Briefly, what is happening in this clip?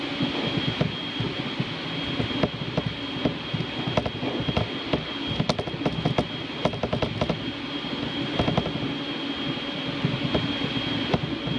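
Passenger train on the Uetsu line running at speed, heard from inside the carriage. Its running noise is steady.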